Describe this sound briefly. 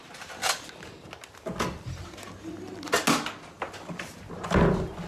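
Scattered knocks, bumps and clatter of handling as the phone and a plastic toy blaster are moved against a wooden door and clothing.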